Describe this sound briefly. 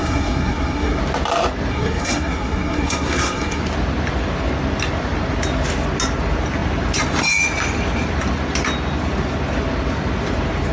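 Metal spoon and spatula clinking and scraping against a steel cooking pot of stew while it is stirred, with scattered sharp clanks.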